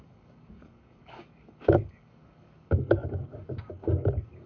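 Handling knocks and rubbing as a metal strip is set against a trailer's plywood side: one sharp knock about two seconds in, then a run of irregular knocks and scraping for about a second and a half.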